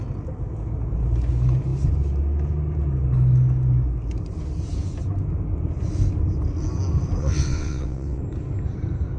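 Car engine and road rumble heard from inside the cabin while driving, swelling about one and a half to three and a half seconds in.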